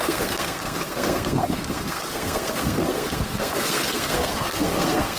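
Bicycle rolling and rattling along a gravel towpath, with wind buffeting the microphone and distant voices calling out now and then.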